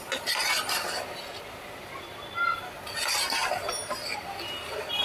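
Metal spoon scraping and clinking against the inside of a pressure cooker as broken wheat and vegetables are stirred and fried, with a few scrapes near the start and a louder run of scraping about three seconds in.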